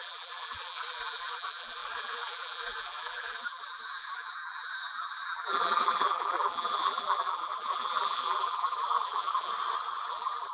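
High-speed air-turbine dental handpiece running a fine diamond bur with water spray: a thin high whine over steady hiss as it trims excess resin cement from freshly bonded lower veneers. It gets louder about five and a half seconds in and stops shortly before the end.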